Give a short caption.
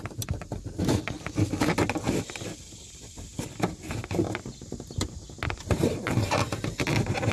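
Plastic upper dash trim panel of a Cadillac STS being pried loose with a trim tool: scraping and rubbing of plastic on plastic, with a few sharp clicks as retaining clips pop free.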